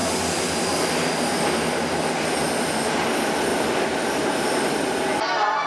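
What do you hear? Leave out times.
Electric commuter train, an E217 series Yokosuka Line set, running along the adjacent track, its wheels and motors loud and echoing in an underground station.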